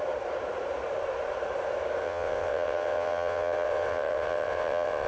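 ČD class 380 (Škoda 109E) electric locomotive hauling a passenger train as it approaches, a steady rushing noise with a held whine in it, growing gradually louder.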